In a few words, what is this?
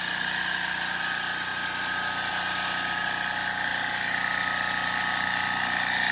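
diesel generator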